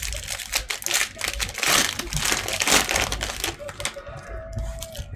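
Plastic wrappers of trading-card packs (Prizm cello packs) crinkling as they are handled, loudest from about one and a half to two and a half seconds in, then thinning out.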